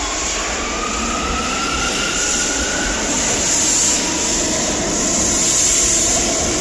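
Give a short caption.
R179 New York City subway train picking up speed along an underground platform.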